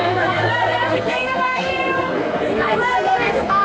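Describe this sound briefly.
A crowd chatting among themselves: many overlapping voices talking at once, with no single speaker standing out.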